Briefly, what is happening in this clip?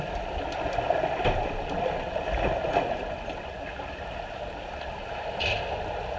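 Muffled churning of swimmers' freestyle strokes, kicks and bubbles, heard underwater.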